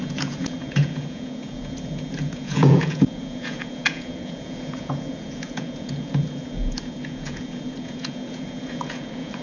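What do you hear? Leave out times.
Small clicks and rattles of hands working an open plastic clothes-iron housing, wire crimp terminals and a crimping plier.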